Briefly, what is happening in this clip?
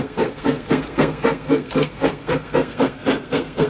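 Vulcan Foundry B2B steam locomotive No. 213 working hard as it accelerates a heavy mixed train from a standstill.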